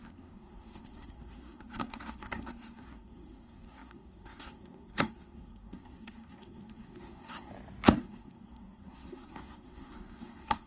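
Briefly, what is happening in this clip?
A knife cutting plastic packing straps and slitting open a cardboard carton: irregular sharp snaps and scrapes, with cardboard tearing.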